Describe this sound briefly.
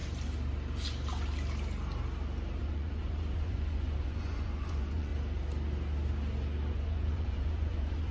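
A steady low hum.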